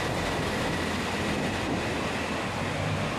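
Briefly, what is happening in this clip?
JR Hokkaido KiHa 283 series diesel tilting express train pulling away and rolling past at low speed: diesel engines running with a low rumble, with wheel and rail noise and a thin whine on top.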